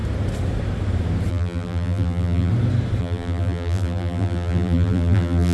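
Steady low hum of room noise inside a large hangar, with a few faint light ticks.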